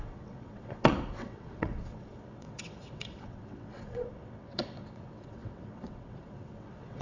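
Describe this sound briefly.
Knocks and clicks as a plastic switch enclosure is handled against a wooden wall and its metal mounting brackets are screwed on with a hand screwdriver.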